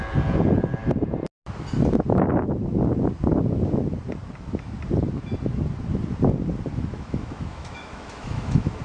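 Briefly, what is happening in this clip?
Wind buffeting the camera microphone in uneven gusts.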